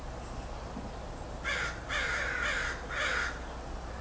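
An animal's harsh calls, four in quick succession starting a little under halfway in, over a steady low room hum.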